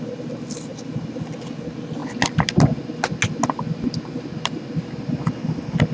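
Handling of a webcam-equipped computer as it is grabbed and tilted: a scattered run of about ten sharp clicks and knocks, most of them bunched together about halfway through, with the loudest knock near the end.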